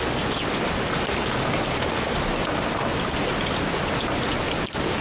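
A person chewing a mouthful of corned beef and chips, with small wet mouth clicks and a sharper click about five seconds in.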